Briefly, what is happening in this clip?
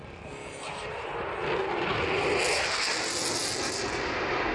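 F-22 Raptor's twin Pratt & Whitney F119 turbofans in afterburner during a hard turn.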